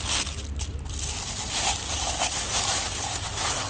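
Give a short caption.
Street cats crunching dry cat kibble: a dense run of crackly bites and crunches.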